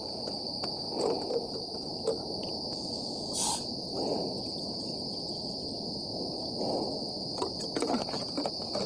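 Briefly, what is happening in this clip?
Portable canister gas stove burning with a steady hiss, under a steady high chirring of crickets. Several short knocks of cookware and a water bottle being handled on and around the stove.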